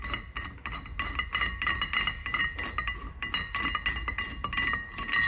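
Rapid, light metallic clicks, several a second, over a faint ringing tone, as the clamps of a roller pin removal tool are loosened on an aluminium Can-Am secondary clutch.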